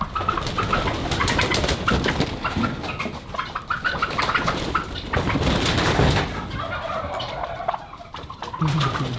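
A pen of three-month-old turkeys calling and flapping as they scramble away from someone trying to catch them, a busy clatter of wingbeats and scuffling mixed with short calls.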